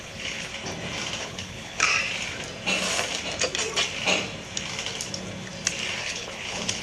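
Eating sounds: cooked shrimp being peeled by hand and eaten, with irregular small crackles and clicks, and a spoon in a soup bowl.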